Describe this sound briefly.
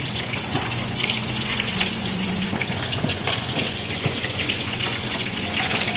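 Breaded chicken deep-frying in hot cooking oil in a pot: a steady crackling sizzle.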